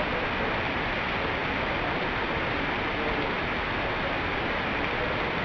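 Heavy rain pouring steadily, an even hiss of water on pavement.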